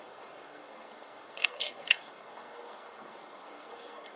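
A quick cluster of three or four sharp metallic clicks and clinks about two seconds in, as the steel parts of a pulley installation tool are fitted onto a power steering pump pulley; otherwise only a faint background.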